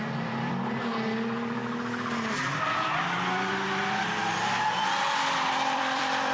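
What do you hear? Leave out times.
Nissan 200SX S13 with a swapped twin-turbo 3.8-litre V6 (Nissan GT-R VR38DETT) drifting: the engine note climbs and drops back over and over as the throttle is worked, over the squeal and hiss of the spinning, smoking rear tyres.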